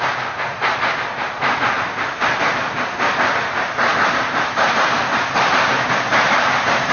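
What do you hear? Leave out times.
Articulated 2-6-6-2 steam locomotive working toward and past, its chuffing growing steadily louder.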